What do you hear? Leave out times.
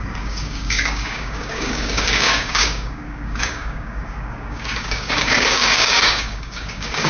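Painter's tape being peeled off the freshly painted wall along the ceiling line and trim: a crackling, tearing sound that comes in several longer pulls.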